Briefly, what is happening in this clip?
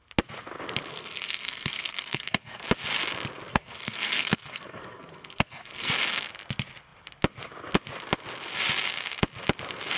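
A 36-shot 25 mm firework barrage firing: a rapid, irregular run of sharp shots and small bursts over a continuous hiss.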